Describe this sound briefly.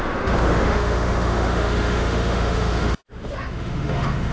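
Motor scooter and street traffic noise with a heavy low rumble, in short clips joined by abrupt cuts.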